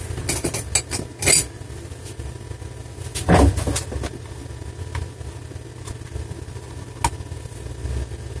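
Metal pick and screwdriver tips scraping and clicking against the plastic base of a laptop as rubber screw-cover bungs are prised out. Scattered light clicks, with a few sharper clicks and knocks.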